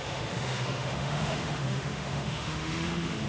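Motocross bike engines running on the dirt track, a continuous drone that shifts a little in pitch as the riders work the throttle.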